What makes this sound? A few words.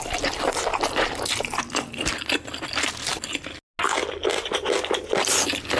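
crunching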